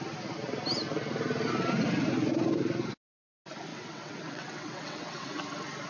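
Steady motor-vehicle engine hum that swells for the first three seconds, with a few short high chirps over it. The sound drops out briefly about three seconds in, then the hum carries on.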